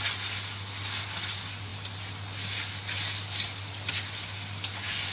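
Chicken pieces in tomato sauce sizzling in a stainless-steel wok while a slotted spatula stirs them, with an occasional scrape of the spatula against the pan. A steady low hum runs underneath.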